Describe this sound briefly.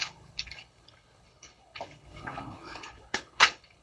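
Cut firewood sticks knocking and clattering as they are stacked onto a heap of shells.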